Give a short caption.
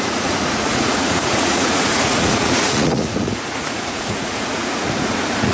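Swollen river in flood after heavy monsoon rain, white water rushing and churning in a steady roar.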